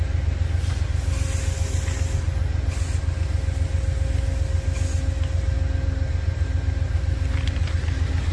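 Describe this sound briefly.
An engine idling.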